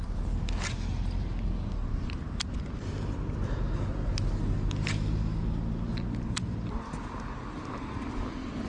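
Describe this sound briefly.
Low, steady rumble of a motor vehicle engine.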